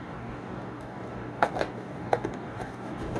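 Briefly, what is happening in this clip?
Small clicks and scrapes as the stainless-steel top of a battery-operated pepper grinder is screwed onto its clear plastic chamber full of peppercorns. A few sharper clicks are scattered through, over a faint steady hum.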